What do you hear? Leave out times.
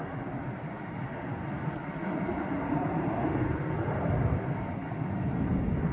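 McDonnell Douglas F-15C Eagle's twin Pratt & Whitney F100 turbofans at full afterburner on takeoff.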